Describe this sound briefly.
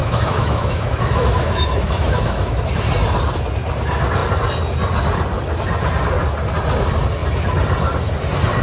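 Freight train's covered hopper cars rolling past, their steel wheels clacking over rail joints in a regular repeating rhythm over a steady low rumble.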